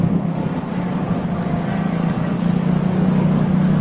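Many motorcycle engines running as the riders cross the tracks together, a steady engine drone over traffic noise.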